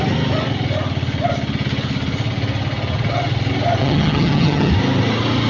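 Small motorcycle engine running steadily with a fast low pulse while riding, heard from on board.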